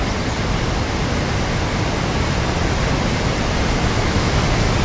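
Steady, even hiss of outdoor background noise, wind-like, slowly growing a little louder, with no distinct events.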